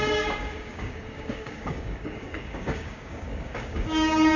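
Express train running on the rails, with a low rumble and irregular clicks of the wheels over rail joints. A horn sounds two short blasts, one right at the start and a louder one about four seconds in.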